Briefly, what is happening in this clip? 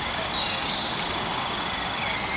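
Several songbirds singing: scattered chirps, quick rising and falling calls and short trills.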